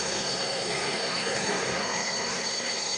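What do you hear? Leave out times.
Alouette III helicopter's turbine engine and rotor running on the ground ahead of lift-off.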